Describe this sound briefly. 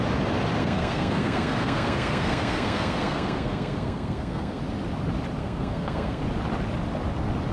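Ocean surf: waves breaking and foamy wash in the shallows, with wind on the microphone.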